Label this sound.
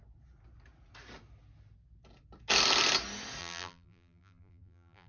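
impact driver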